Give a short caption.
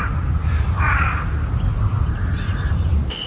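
Outdoor bird ambience with a steady high-pitched tone and scattered soft clicks.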